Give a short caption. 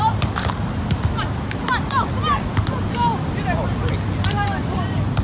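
Scattered distant voices and calls with sharp knocks and clicks throughout, over a low steady hum.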